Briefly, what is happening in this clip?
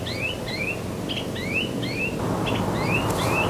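Ringed plovers calling.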